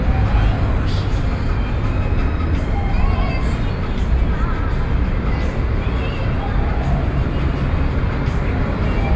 Sitting in the park, Far from the construction site noise, Birds singing
Sony PCM D50+ Soundman OKM II
Zhongshan District, Taipei City, Taiwan, 27 April 2014